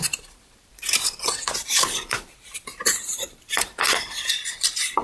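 Paper crinkling and rustling as it is folded and creased by hand, in short irregular crackles.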